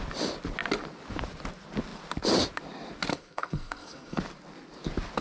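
A hiker's footsteps, irregular steps and scuffs, with one loud sniff about two and a half seconds in.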